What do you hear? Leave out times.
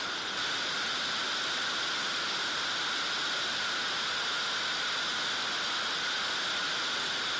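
Wind rushing over a camera mounted on a Nimbus-2 glider's fuselage during a winch launch.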